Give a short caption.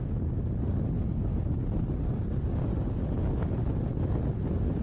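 Steady, loud wind noise as the airflow of a hang glider in flight buffets the wing-mounted camera's microphone, a constant low rumbling rush.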